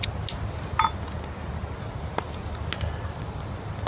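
A few light clicks and ticks, one with a brief metallic ring, as a small tin can of tomato sauce is handled and tipped over a cast-iron Dutch oven of stew, with a faint steady low rumble underneath.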